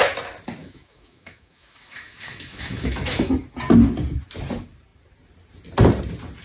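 Electrical cables being handled and pulled about at a breaker panel: rustling and scraping, with a sharp click just after the start, a louder knock about three and a half seconds in and another clatter near the end.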